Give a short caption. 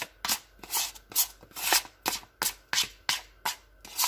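A kitchen utensil scraping and tapping mashed banana out of a bowl into a stainless steel mixer bowl.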